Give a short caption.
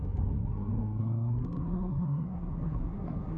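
Car engine under load, heard from inside the cabin, running at roughly 4,000 to 5,000 rpm.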